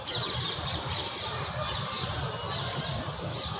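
Birds squawking and chirping in quick high-pitched clusters that repeat every half second or so, over a steady low rumble.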